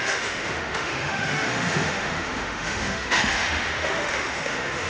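Ice hockey skates scraping and carving on rink ice, with a louder sudden scrape about three seconds in.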